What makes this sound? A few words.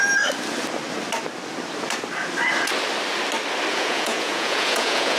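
wood chopping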